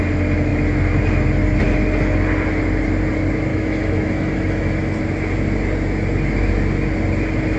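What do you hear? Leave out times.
A single-deck bus's engine and transmission heard from inside the saloon under hard acceleration, a loud continuous drone with a deep rumble.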